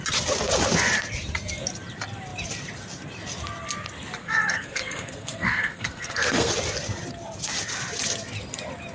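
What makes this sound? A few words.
crow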